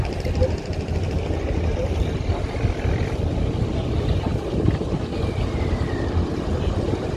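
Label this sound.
boat engine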